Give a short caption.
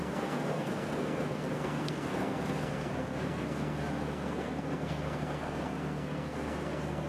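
Excursion boat's engine running with a steady low drone, under a stone-vaulted canal tunnel.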